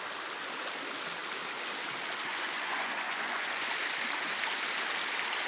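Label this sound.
creek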